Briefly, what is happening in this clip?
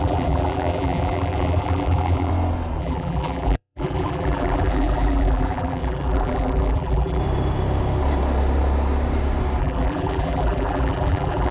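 Honda Monkey 125's single-cylinder four-stroke engine pulling under way, its pitch rising in long glides as it accelerates.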